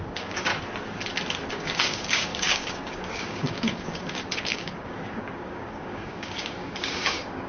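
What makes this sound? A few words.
snack wrapper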